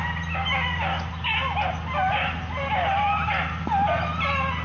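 A pack of beagles baying and yelping, many short overlapping calls, as the hounds run a rabbit's trail.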